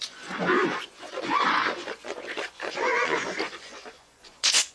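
A man's hoarse, rasping throat sounds, three in a row, followed near the end by a short hiss.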